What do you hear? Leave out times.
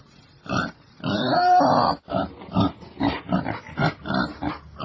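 Wild boar grunting.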